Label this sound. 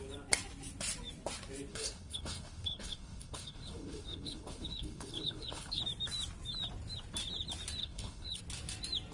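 cockatoo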